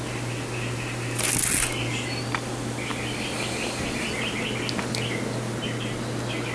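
A steady low hum under faint, scattered high chirps, with a brief rustle about one and a half seconds in and a few small clicks later.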